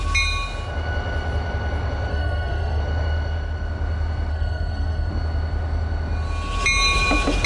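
Burlington Northern diesel-electric locomotive's engine rumbling steadily at low throttle while its bell rings. The bell strikes about every three-quarters of a second at the start, stops about half a second in, and rings again twice near the end.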